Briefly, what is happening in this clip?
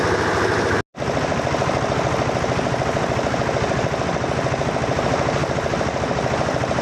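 Small stationary engine running steadily at a constant speed, driving a belt-driven winnowing fan, with a steady rushing hiss over the engine note.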